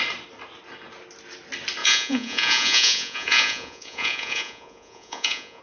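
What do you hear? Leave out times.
Golden retriever carrying a long stick in its mouth, the stick knocking and scraping against the tiled floor and door frame in many short clicks and clatters.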